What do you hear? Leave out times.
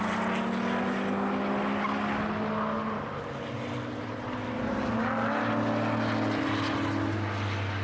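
Several sports car engines at high revs on a race circuit, overlapping. Their pitch climbs as they accelerate and drops back sharply at each upshift.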